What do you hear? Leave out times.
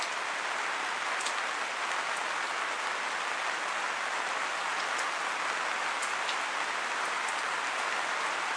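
Steady rain falling: an even hiss with scattered sharp drip ticks.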